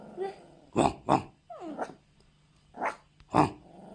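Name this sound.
puppy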